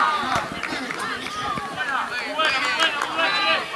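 Several people shouting and cheering in celebration, with overlapping high, arching calls and a louder burst of shouts near the end.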